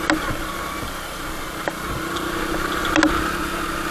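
Motorcycle engine running at low speed on a rutted dirt track, a steady hum, with two sharp knocks: one just after the start and a double one about three seconds in.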